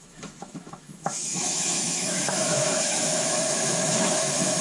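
Water from a garden hose being forced through a truck engine's cooling system during a flush: a few small clicks of the hose being handled, then about a second in the water comes on and runs as a steady, loud hissing rush.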